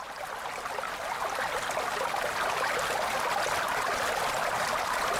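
A steady crackling, hissing noise with many small ticks, fading in from silence and growing slowly louder.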